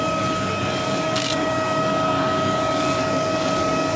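A steady machine whine holding two constant tones over a continuous rushing noise, with a short hiss about one and a half seconds in.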